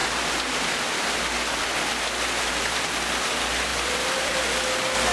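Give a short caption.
Waterfall: thin streams of water falling down a mossy rock face and splashing onto the rocks below, a steady rush of falling water.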